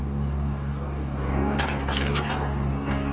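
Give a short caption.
The John Deere 1410D forwarder's 6.8-litre diesel engine runs steadily, in its older, loud pre-Eco3 form.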